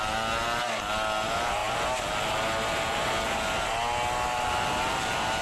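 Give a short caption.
Two-stroke chainsaws cutting into a heavy wooden beam together, their engine pitch wavering up and down as they bog and recover under load.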